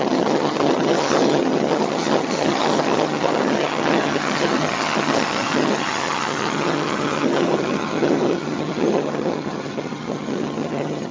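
Toyota Land Cruiser 80 driving close past on a rocky track and then away, its engine running under rough wind noise on the microphone. The sound eases a little near the end as the vehicle pulls away.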